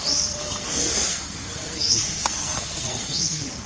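A bird faintly repeating a short, high, upward-sweeping chirp several times, with a single faint click about halfway through.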